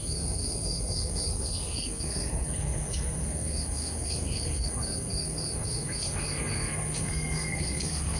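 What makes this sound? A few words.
insects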